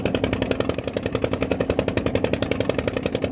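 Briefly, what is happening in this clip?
A small engine running steadily, with a rapid, even putter and a steady low hum.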